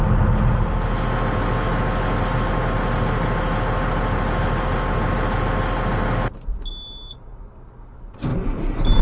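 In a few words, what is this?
diesel engine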